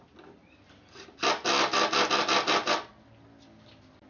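Cordless Makita impact driver driving a screw into a wooden slat: a loud hammering rattle that starts about one and a half seconds in, pulses in level, and stops after about a second and a half.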